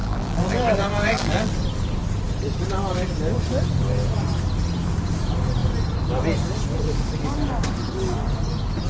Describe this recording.
Maybachufer market ambience in corona / covid-19 times. compare to earlier recordings, the difference is remarkable, which of course is no surprise. (Sony PCM D50, Primo EM172)